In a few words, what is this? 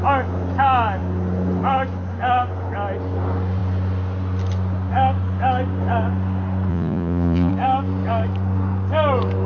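voices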